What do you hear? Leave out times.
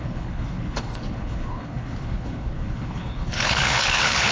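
Corded Rapala electric fillet knife running, its reciprocating blades buzzing as they slice a fillet off a fish.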